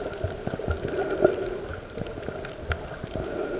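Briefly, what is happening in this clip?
Underwater recording of a snorkeler swimming.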